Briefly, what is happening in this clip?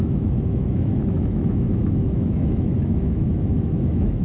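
Cabin noise inside an Airbus A320neo airliner in flight: a steady roar of airflow and engines with a constant hum.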